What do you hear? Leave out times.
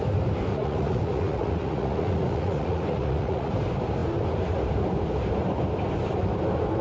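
Osaka Municipal Subway Midosuji Line 21 series train running between stations in the tunnel, heard from inside the car: a steady rumble of wheels on rail.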